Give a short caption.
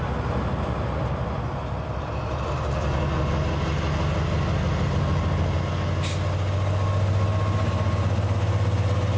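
Freightliner Class 70 diesel locomotive's GE PowerHaul V16 engine working under load as it hauls a container train slowly past, a steady low drone.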